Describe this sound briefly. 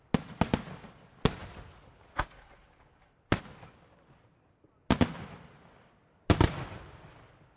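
Aerial firework shells bursting in a display.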